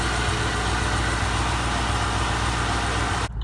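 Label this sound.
car engine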